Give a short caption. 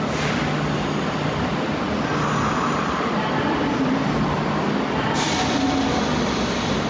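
Tokyo Metro Marunouchi Line 02-series subway trains running through an underground station: rumble of wheels on rail with the motors' whine gliding up and down in pitch.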